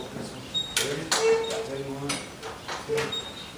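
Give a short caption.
Knocks, thumps and clatter of things being moved about inside a box truck's cargo area.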